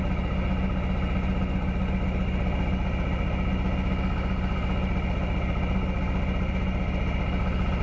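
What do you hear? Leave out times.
1999 Lotus Esprit's 3.5-litre twin-turbo V8 idling steadily with an audible miss: two cylinders are getting no spark because of a fault in the ECU's coil-driver circuit.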